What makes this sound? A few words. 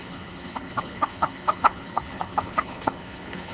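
chicken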